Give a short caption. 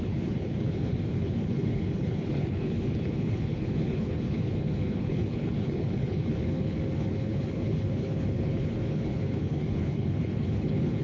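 Boeing 777-300ER cabin noise on final approach, heard beside its GE90-115B engine: a steady, loud, low rumble of engine drone and airflow, with a faint hum that drifts slightly in pitch.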